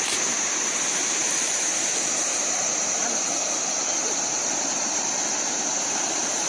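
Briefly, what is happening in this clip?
Shallow river water running over stones, a steady rushing, with a steady high insect drone throughout and a few brief clicks.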